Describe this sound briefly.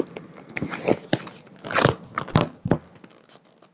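Paper being crumpled and crinkled by hand.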